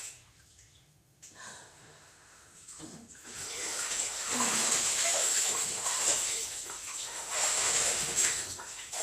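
Water in a bathtub: faint scattered sounds at first, then a loud, steady rush of moving water from about three and a half seconds in.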